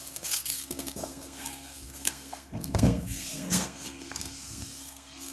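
Light crinkling and clicking of packaging being handled and set down on carpet: a small plastic bag of ear tips and a cardboard box, with a soft thump about three seconds in.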